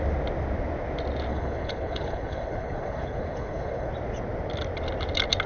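Scattered light clicks and taps of a European starling's bill and feet on the nuts and metal tray of a platform bird feeder, with a quick cluster of them near the end, over a steady low rumble.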